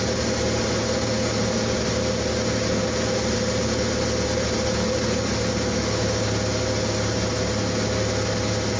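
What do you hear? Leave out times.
Small plane's engine droning steadily in flight, heard from inside the cabin.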